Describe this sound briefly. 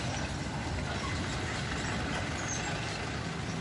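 Road traffic passing close by: a Mitsubishi Canter dump truck, a tour bus and heavy dump trucks driving past among motorcycles, their diesel engines running with steady tyre and road noise.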